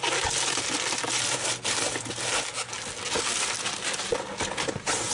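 Plastic packaging crinkling and rustling as a cardboard box is opened and unpacked, with scattered knocks and scrapes of the box and its contents.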